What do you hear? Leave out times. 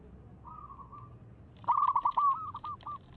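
Zebra dove singing repeatedly.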